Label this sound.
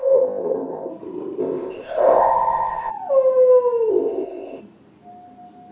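dog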